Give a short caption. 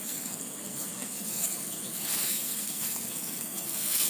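Steady rushing hiss of flowing river water, with a few brief louder surges.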